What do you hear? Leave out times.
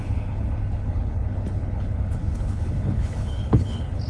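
Steady low outdoor rumble.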